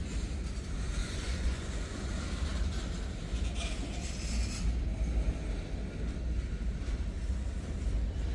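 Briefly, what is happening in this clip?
Freight cars of a mixed manifest train rolling past: a steady heavy rumble, with wheels clacking over the rail joints now and then.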